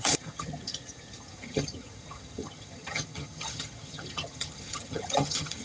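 A single sharp knock about a quarter of a second in, the loudest sound, then scattered light taps and knocks over a low steady hum.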